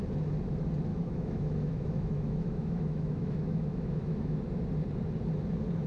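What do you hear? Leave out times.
Steady cabin noise of an Airbus A320-211 in flight, heard from a window seat beside the wing: its CFM56 turbofan engines and the rush of air over the fuselage, with a strong low hum.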